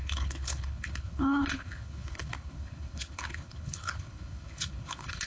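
Grilled crab being cracked apart by hand and chewed: a scattered series of sharp crackles and clicks from the shells.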